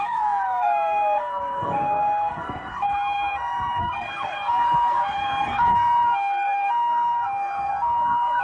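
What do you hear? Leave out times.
Sirens of several fire engines in a convoy sounding together.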